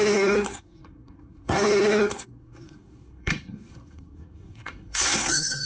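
Two short horn-like toots from a push-button plastic toy Thomas engine as its top is pressed, each lasting about two-thirds of a second. A click follows, then a brief hiss that leaves a lingering ding near the end.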